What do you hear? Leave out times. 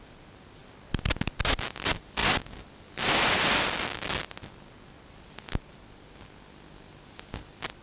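Crackling static and scraping noise on the FPV drone's camera audio as the landed, disarmed drone is handled: irregular sharp clicks and a few longer loud bursts over a steady hiss with a faint high whine.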